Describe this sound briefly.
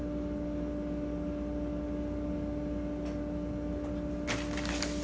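Steady electrical hum of room tone.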